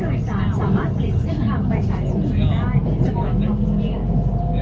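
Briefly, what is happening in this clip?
Bangkok BTS Skytrain car running, heard from inside the car: a steady low rumble and hum, with people talking over it throughout.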